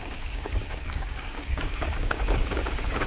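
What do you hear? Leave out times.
Mountain bike riding down a rocky trail: wind buffets the microphone with a low rumble, while the bike rattles and clatters over rocks in many short knocks.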